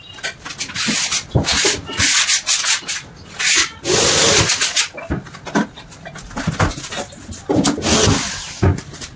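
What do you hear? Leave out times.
Irregular rubbing and scraping strokes on wooden panel board, like hand sanding or filing, in uneven bursts with short pauses.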